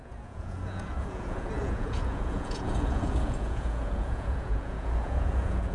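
Street traffic: a car passing close by, its engine and tyre noise building over the first few seconds and holding, over a low rumble of wind and handling on the microphone.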